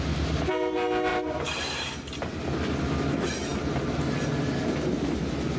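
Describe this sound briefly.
An EMD GP38 diesel locomotive's engine drones as it approaches and passes.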